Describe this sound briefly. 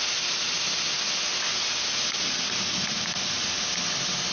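Live steam model engine running with a steady hiss.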